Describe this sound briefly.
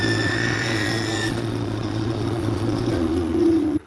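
A cobbler's sanding machine running steadily while a leather sole is ground against its abrasive drum.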